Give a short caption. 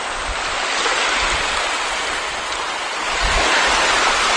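Soft ocean waves washing onto a shore, a gentle hiss that swells and falls back several times.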